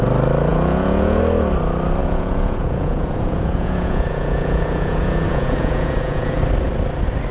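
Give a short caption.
Honda Rebel 1100 DCT's parallel-twin engine accelerating hard.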